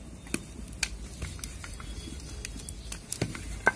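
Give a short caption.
Wooden rolling pin and hands working on a marble rolling board while rice-flour puris are rolled out: irregular sharp clicks and taps.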